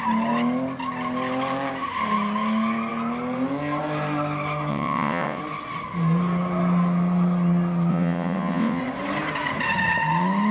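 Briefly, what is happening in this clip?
A car engine revving hard again and again.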